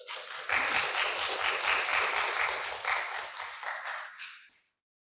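Church congregation applauding: clapping starts a little under half a second in, swells, and dies away about four and a half seconds in.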